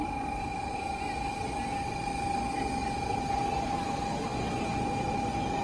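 Shinkansen bullet train running: a loud, steady rumble and rush with a constant high-pitched whine on top, starting and cutting off abruptly.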